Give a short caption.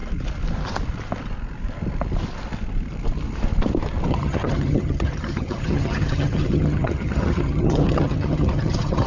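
Mountain bike ridden along a dry forest singletrack: tyres crunching over leaf litter and roots, the bike clattering over bumps in quick irregular knocks, over a steady low rumble.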